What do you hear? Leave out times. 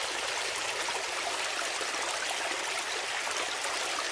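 A small brook splashing and rushing steadily over rocks in a shallow cascade, an even, unbroken water noise with no other sounds.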